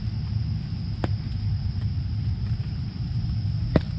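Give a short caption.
Outdoor ambience at a summer field edge: a steady high insect drone over a low, steady rumble, with four sharp isolated taps scattered through it.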